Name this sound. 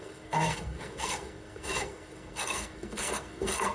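hand tool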